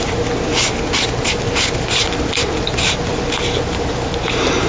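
Soldering iron handpiece being handled and reassembled: faint scattered clicks and rubbing of its plastic handle and metal threaded collar under the fingers.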